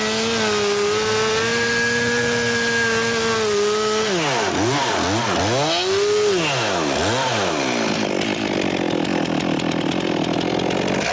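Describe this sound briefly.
Stihl MS 362 two-stroke chainsaw held at full throttle, cutting through stacked sawmill slabs to buck firewood. The engine note holds steady in the cut.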